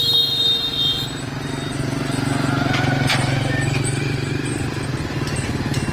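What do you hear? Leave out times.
Road traffic passing: engines of vehicles going by.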